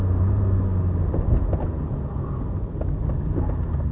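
Alpine A310's 2.7-litre V6 engine running as the rally car drives at speed, heard from the cabin, with a few sharp knocks and rattles as it goes.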